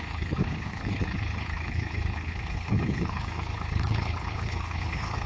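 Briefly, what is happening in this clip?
Sonalika DI 745 III Sikandar tractor's three-cylinder diesel engine running steadily under load as it hauls a heavily laden trolley out of a soft field, pulling it comfortably.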